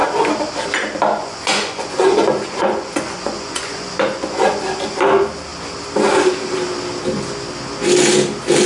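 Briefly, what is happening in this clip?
Belt grinder running while a steel nakiri blade is pressed against the belt in about a dozen short rasping passes, grinding the knife's primary bevel.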